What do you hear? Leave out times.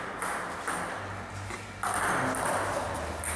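Table tennis ball clicking repeatedly off the rubber bats and the table during rallies, with a steady background of noise from the hall.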